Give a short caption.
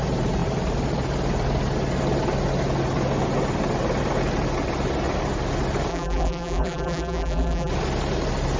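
Helicopter engine and rotor heard from inside the cabin: a steady, loud drone with a constant low hum.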